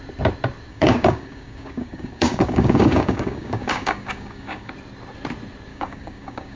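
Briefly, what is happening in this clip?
Plastic pet carrier being handled.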